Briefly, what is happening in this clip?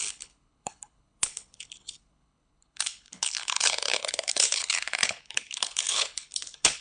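Plastic shrink-wrap seal being crinkled and torn off the cap of a glass sauce bottle, in two long crackling stretches with scattered clicks between.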